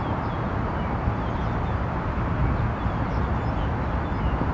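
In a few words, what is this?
outdoor ambience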